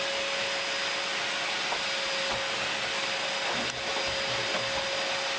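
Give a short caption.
Vacuum cleaner running steadily as it is pushed over carpet: a rush of air with a steady motor whine over it.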